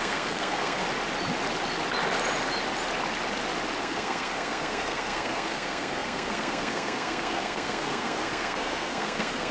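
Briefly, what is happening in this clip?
Creek water running over a shallow stony riffle, a steady even rush.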